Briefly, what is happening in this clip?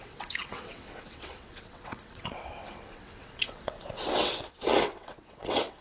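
Close-miked eating of mulhoe, cold raw-fish soup with noodles and shredded vegetables: crunchy chewing of the vegetables and fish.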